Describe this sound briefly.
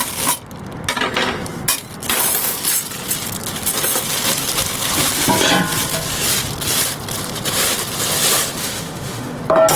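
Hands unpacking a portable bucket charcoal grill: cardboard and packing paper rustling, a plastic bag crinkling, and metal parts such as the wire handle and wire grill grate clinking and knocking.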